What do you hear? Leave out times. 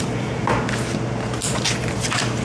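Paper manuals and leaflets being shuffled and handled: a few short, sharp paper flicks and rustles over a faint steady hum.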